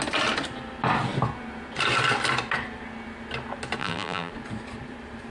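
Irregular light clicks and taps of small objects being handled close to the microphone, with a sharp click about half a second in and small clusters of clicking around one and a half and three and a half seconds in.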